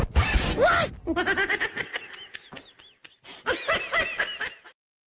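A person laughing, a run of quick high-pitched 'ha-ha' sounds, which cuts off suddenly near the end.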